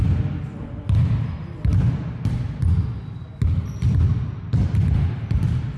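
A basketball bouncing on a hard court: a run of dull thuds, unevenly spaced, about one to two a second.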